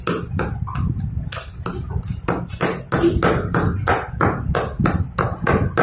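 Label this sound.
mortar and pestle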